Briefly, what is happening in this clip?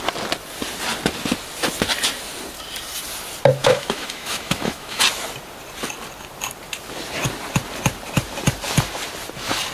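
A hatchet shaving and splitting dry kindling sticks, with scattered knocks and scrapes of wood being laid in a metal fire pit.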